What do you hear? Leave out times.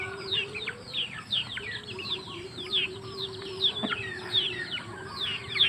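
Chicks peeping nonstop in quick, short, falling peeps, with a hen's low drawn-out clucks now and then underneath.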